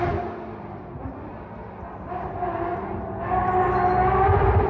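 Rally car engine revving hard on the stage. It eases off about a second in, then builds again from about two seconds and is loudest near the end, with a couple of short low thumps.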